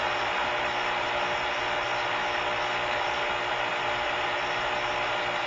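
Steady hiss with a faint, even hum underneath, unchanging throughout.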